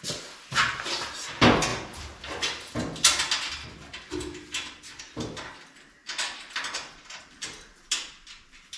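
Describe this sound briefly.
Irregular knocks, clanks and scraping of hand work in a shop.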